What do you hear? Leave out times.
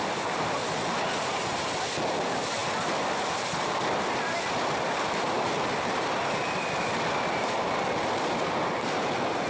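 Festival rockets fired in large numbers along a street, a continuous rushing hiss and crackle with several whistles gliding down in pitch, over the voices of a crowd.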